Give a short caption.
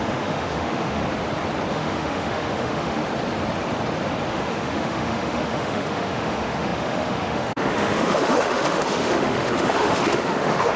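Fast river water rushing over stones in a steady, even rush.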